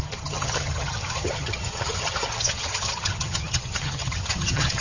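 A hooked fish thrashing and splashing in shallow water as it is reeled in to the shore. Short sharp splashes and clicks come throughout, growing denser, with a low rumble on the microphone from about three seconds in.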